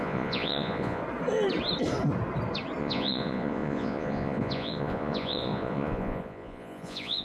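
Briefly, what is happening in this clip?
A steady distant rushing noise, like wind, which the men take for a strong wind high up, though no trees are moving.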